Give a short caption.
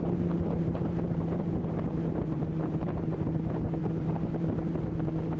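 Motorboat engine running steadily at speed, with wind buffeting the microphone and water rushing past the hull.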